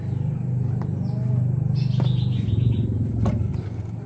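Asian palm civet growling, a low, steady rasp, with a few faint clicks over it.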